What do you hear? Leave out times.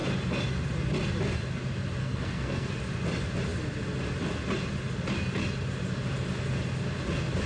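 San Martín line commuter train running along the track: a steady low rumble with irregular clicking of the wheels over the rails.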